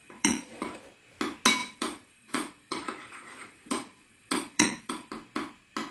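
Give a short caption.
A metal spoon scraping and knocking against a measuring cup and a bowl while stirring and scooping a thick paste.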